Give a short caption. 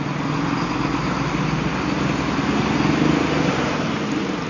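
Heavy diesel trucks running slowly over a railway level crossing one after another, engines pulling under load with passing traffic around them.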